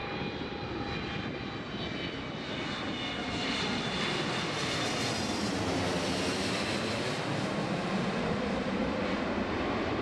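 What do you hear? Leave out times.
Boeing 777-200ER twin jet engines on landing approach.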